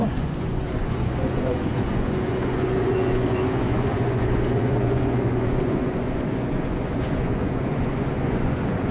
Broadway, Newburgh, NY, USA - Paulitas Grocery
Buying green peppers and red jalapenos at the grocery store. Zoom F1 w/ XYH-6 stereo mic
New York, United States, 29 January 2021